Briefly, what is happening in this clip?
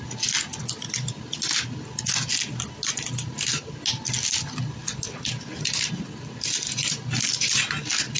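Paper cupcake liners filled with crumbly dough crinkling and rustling in the hands as they are set down one by one in a metal baking tray: a run of short, crisp rustles coming in small irregular clusters.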